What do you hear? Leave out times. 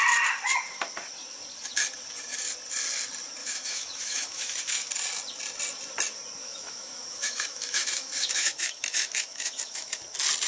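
A cleaver chopping and paring a large purple yam: a run of short knocks and scrapes of the blade through the tuber's skin and flesh, over a steady high buzz of insects.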